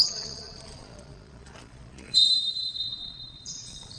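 Basketball game sounds in a gym: a ball bouncing on the hardwood court amid players' voices. About halfway through, a loud steady high whistle blast is held for over a second, the referee's whistle before the jump ball.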